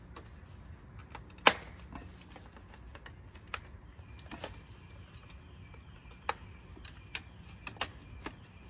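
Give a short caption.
Plastic clips of a BMW X5 kidney grille snapping into place as the back piece is pressed onto the grille: sharp single clicks.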